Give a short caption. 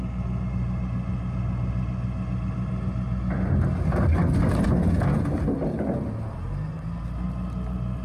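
Dump truck engine running steadily while its raised bed tips a load of red oak and pine logs.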